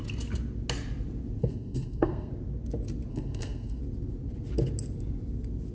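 A few light clicks and knocks of paint supplies handled on a tabletop, as a plastic acrylic paint bottle is picked up and moved, over a low steady hum.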